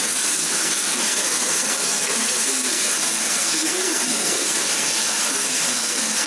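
Kitchen tap running steadily into the sink, water splashing. Near the end the running water stops and a few sharp clicks follow.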